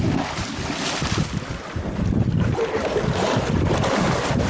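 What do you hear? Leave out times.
Wind buffeting the microphone on a sailing boat under way.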